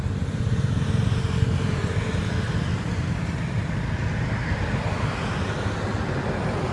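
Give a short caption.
Road traffic: motorbikes and cars passing on the road, over a steady low rumble.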